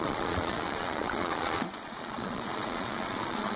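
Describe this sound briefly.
A tow boat's engine running steadily under load as it pulls on a line, its pitch shifting a little now and then.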